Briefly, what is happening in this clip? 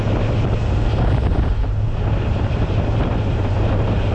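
Touring motorcycle cruising at road speed: a steady engine drone buried in heavy wind noise on the microphone.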